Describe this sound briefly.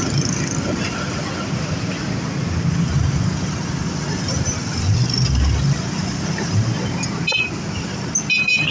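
Motorcycle engine running while riding through city traffic, with road and wind noise and other motorcycles and cars around.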